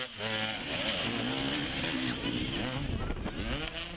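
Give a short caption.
Several enduro motorcycle engines revving and blipping under load as the bikes climb over log and dirt obstacles, the pitch rising and falling over and over.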